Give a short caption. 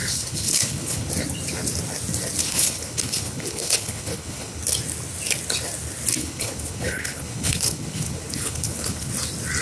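Goats grazing close by: faint, irregular crunching and tearing as grass is bitten off and chewed, over a low rumble.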